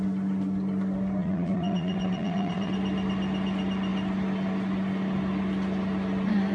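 Q-switched Nd:YAG laser machine humming steadily, with a faint rising whine as it starts up. One and a half seconds in, a rapid run of short high beeps lasts about two and a half seconds while it boots.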